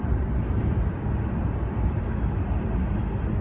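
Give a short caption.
Steady road and engine noise inside a moving car's cabin.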